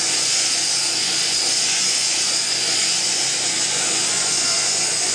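Electric sheep-shearing handpiece running steadily, its comb and cutter buzzing through the fleece as the wool is clipped off.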